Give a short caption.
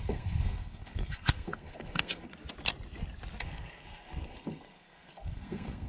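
Small waves slapping against a plastic kayak hull, with wind rumbling on the microphone and scattered sharp clicks and knocks.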